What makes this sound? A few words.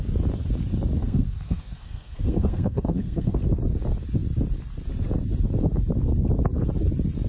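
wind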